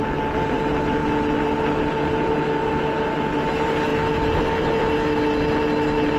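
Quad bike running at a steady speed, its motor holding one even note, with wind rumbling over the microphone as it rides.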